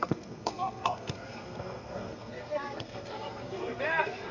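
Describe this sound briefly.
Shouted calls from soccer players and people on the sidelines, with a few sharp thuds of a soccer ball being kicked.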